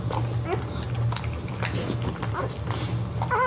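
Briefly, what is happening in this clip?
Newborn Boxer puppies crying: a series of short, high-pitched squealing mews, about seven, each bending up and down in pitch.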